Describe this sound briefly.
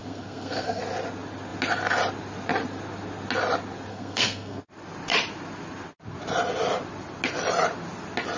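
Knife chopping onion on a wooden cutting board: irregular knocks of the blade on the board.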